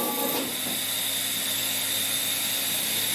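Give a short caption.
Makino A71 CNC horizontal machining center running, a steady mechanical hum with a high whine and hiss.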